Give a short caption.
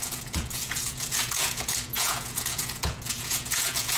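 Foil wrappers of Panini Prizm basketball card packs crinkling and tearing as packs are ripped open one after another.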